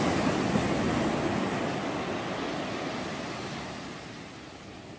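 Wind and sea water rushing past a moving tour boat, a steady rushing noise that gradually gets quieter over the last few seconds.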